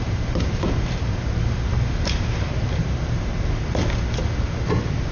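Wooden spatula smashing boiled potatoes flat on a metal baking sheet: about five separate knocks and taps, the loudest a little past the middle, over a steady low hum.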